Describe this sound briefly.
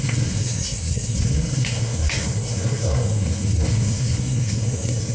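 Outdoor rural ambience.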